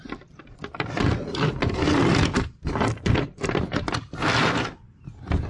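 Steel chainsaw chain clinking and rattling as its loops are lifted, shifted and dropped on table boards, in irregular bursts with short pauses between them.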